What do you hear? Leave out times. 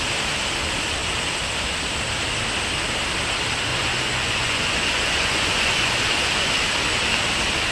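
Steady outdoor background hiss with a faint low rumble that comes and goes.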